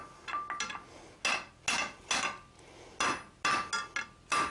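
Hand hammer striking a hot 5/8-inch square iron bar on the anvil, about ten blows at a steady working pace, some followed by a brief metallic ring. The smith is upsetting the bend into a sharp square corner.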